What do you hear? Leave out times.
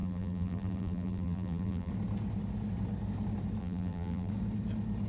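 Cessna 310's twin six-cylinder piston engines and propellers running steadily at taxi power, heard from inside the cabin as an even, unchanging drone.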